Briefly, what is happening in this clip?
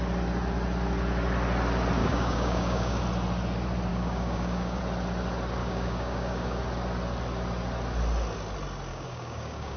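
Continental FA162 flathead four-cylinder gasoline engine on a welder generator, running steadily just after starting.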